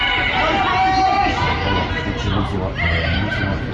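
Distant high-pitched voices calling out across an open football pitch during play, over a steady outdoor background noise.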